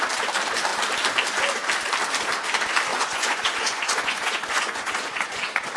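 Audience applauding, many hands clapping in a steady patter that begins to die down near the end.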